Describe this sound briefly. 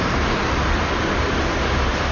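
Steady city street noise: a continuous traffic hum with a low rumble underneath.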